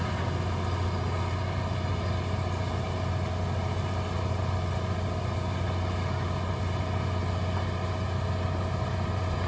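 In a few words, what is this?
excavator engine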